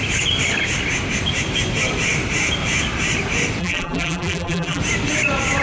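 Animal calls outdoors, repeating evenly about three times a second, over a steady low background rumble.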